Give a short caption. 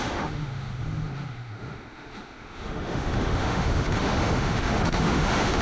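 FPV quadcopter's motors and propellers whining steadily, the pitch creeping upward.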